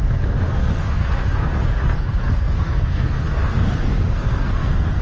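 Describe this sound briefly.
Wind buffeting the microphone: a steady, loud low rumble with a fainter rushing hiss above it.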